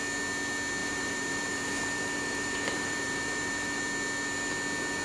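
Steady electrical hum with a faint high whine. Near the end come a few quick soft clicks from buttons being pressed on a handheld DC voltage source.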